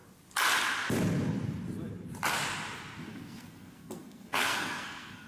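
Three sharp cracks of baseball bats striking balls, about two seconds apart, each echoing in a large indoor practice hall. A heavy thud follows the first crack.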